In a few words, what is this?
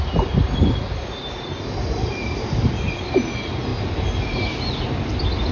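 bird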